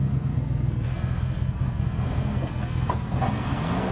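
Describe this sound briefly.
Pickup truck engine running while driving off-road.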